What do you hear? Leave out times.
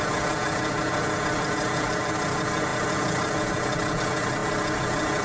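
SUV engine idling steadily close by, an even, unchanging hum.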